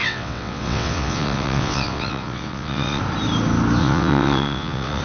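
Motor vehicle engine running close by over steady street traffic rumble, growing louder about three and a half seconds in and easing off near the end.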